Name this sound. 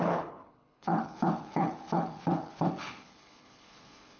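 cleaver chopping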